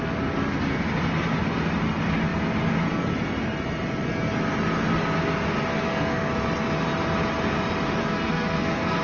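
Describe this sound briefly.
Laader Berg Maxfoam continuous foam production line running: loud, steady machinery noise with several steady tones held through it.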